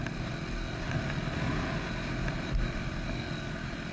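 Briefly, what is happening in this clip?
Yamaha YZ250F dirt bike's four-stroke single-cylinder engine running while being ridden over rough ground, the revs rising and falling with the throttle. Scattered knocks and rattles come from the bike over bumps.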